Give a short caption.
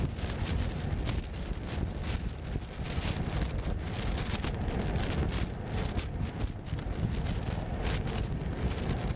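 Wind buffeting the microphone: a steady low rumble broken by frequent crackles.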